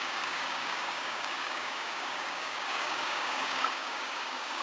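Flowing river water, a steady rushing noise, with one brief sharp sound about four seconds in.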